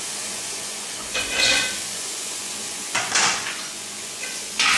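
Shallot and ginger sizzling steadily in hot oil in a sauté pan as sliced carrots are added and stirred, with three short scrapes of a utensil in the pan.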